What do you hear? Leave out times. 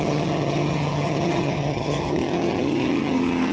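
Motocross dirt bike engine under hard riding, its pitch climbing and dropping again and again as the throttle is opened and rolled off through the turns and straights, heard from the rider's helmet camera.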